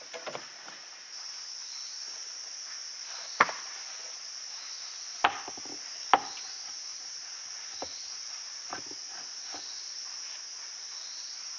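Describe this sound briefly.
Loose stones clacking together as they are set down and stacked by hand, sharp knocks about half a dozen times.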